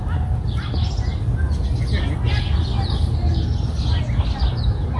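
Small birds chirping and calling, many short quick notes overlapping, over a steady low rumble.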